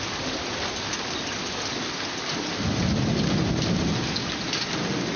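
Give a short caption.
Thunder rolling over steady rain.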